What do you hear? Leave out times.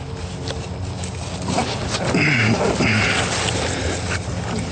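A long-handled steel hosta trowel digging into soil and cutting through old hosta roots: faint scraping and crunching with scattered clicks.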